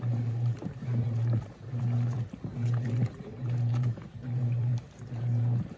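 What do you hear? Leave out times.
Wanke Sally semi-automatic washing machine agitating on its heavy cycle.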